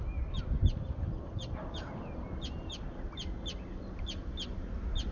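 Small bird calling over and over in short, high chirps, about three or four a second, over a low steady rumble.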